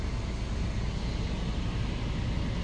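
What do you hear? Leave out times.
Steady low drone of a semi-truck idling, heard from inside the sleeper cab.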